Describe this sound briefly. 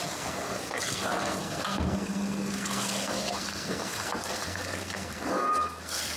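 Chicken pieces frying in spice masala in a large stainless steel pan, cooked without water over fairly high heat, sizzling steadily. A spatula stirs and scrapes them around, with occasional knocks against the pan.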